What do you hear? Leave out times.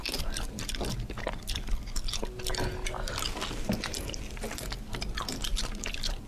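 Close-miked eating of spicy sea snails: wet sucking and lip-smacking as the meat is drawn from the shells, with chewing, heard as a steady run of short, sharp clicks.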